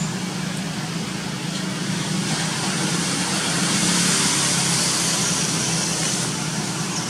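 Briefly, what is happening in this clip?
Steady low engine-like hum over a broad background noise.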